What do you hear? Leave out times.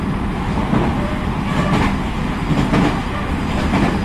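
Running noise inside a JR Central 313 series electric multiple unit at speed: a steady rumble of wheels on rail with scattered clacks over the rail joints.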